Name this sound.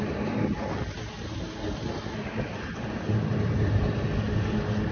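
snowmobile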